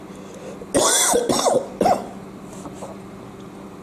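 A man coughing: several coughs in quick succession, starting about a second in and lasting about a second.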